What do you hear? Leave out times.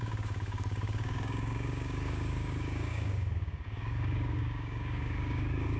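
Royal Enfield Himalayan's single-cylinder engine running at road speed as the bike rides a wet gravel road.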